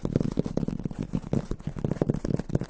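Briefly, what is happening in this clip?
Fast tapping and scratching with fingertips and nails on a series of handheld objects.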